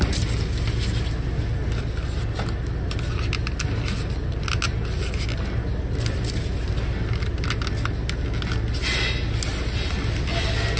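Steady low background hum with scattered light clicks and scrapes of foam soda cups being handled and set down on a stainless steel counter.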